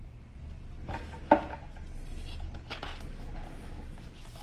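Paper rustling as a large photobook is held and shifted by hand, with a sharp tap a little under one and a half seconds in.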